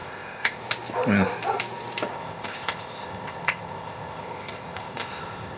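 Scattered light clicks and taps as a silicone hexagonal burger mold and soft plant-based patties are handled, over a steady faint hum.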